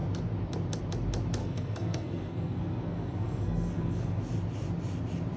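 A steady low hum runs throughout. Over it, during the first two seconds, come quick light clicks of a paintbrush working watercolour paint in a ceramic palette well. Softer brushing follows as the brush lays paint onto watercolour paper.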